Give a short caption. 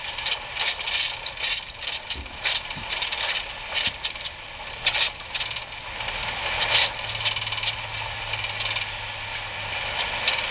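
Off-road vehicle driving down a rough dirt trail: steady running noise with frequent, irregular sharp rattles and knocks as it jolts over the bumps.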